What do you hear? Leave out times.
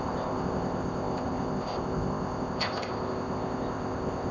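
Steady low background hum of the garage.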